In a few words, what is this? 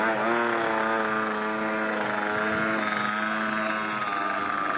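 aircraft engine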